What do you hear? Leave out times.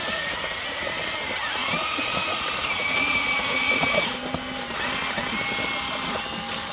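Electric motors of a Huina radio-controlled toy excavator whining, the pitch stepping and gliding up and down as the motors start, stop and change speed.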